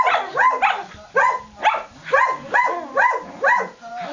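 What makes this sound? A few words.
dog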